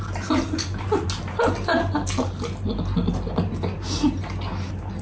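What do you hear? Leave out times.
Close-up mouth sounds of people eating rice: wet chewing and lip smacks with many short sharp clicks.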